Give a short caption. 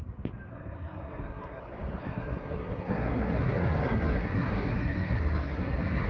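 Train passing close beneath.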